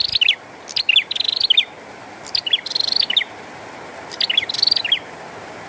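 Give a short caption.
A caged prenjak singing.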